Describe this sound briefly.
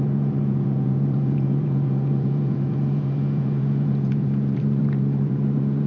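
A motorboat's engine drones in a steady tone.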